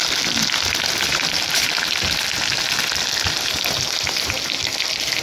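Small snowtrout (asala fish) deep-frying in hot oil in a kadai: a steady sizzle thick with fine crackling pops.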